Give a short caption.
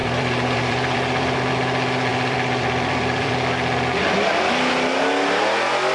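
Drag-racing launch.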